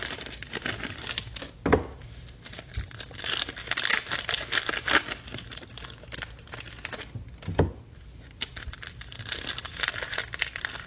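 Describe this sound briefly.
Foil card-pack wrappers and box wrap of 2018 Illusions football cards being slit, torn open and crinkled by hand.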